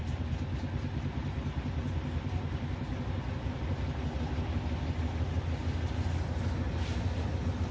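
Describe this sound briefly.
Beko WMB71543W front-loading washing machine spinning a badly unbalanced load, with a steady low drone and a fast rhythmic rumble as the drum shakes. Foam is building up in the drum: the unbalance has led to a suds lock.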